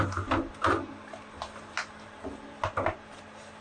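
Frozen rabbit hides being handled in a freezer's wire basket: scattered knocks and clicks with some rustling, the sharpest about two seconds in.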